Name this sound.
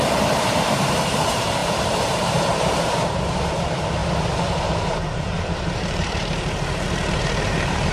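freight train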